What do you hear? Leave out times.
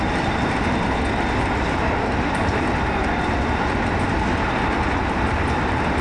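Running noise of a JR West 207 series electric train at speed, heard from just behind the driver's cab: a steady, loud rumble of wheels on rail.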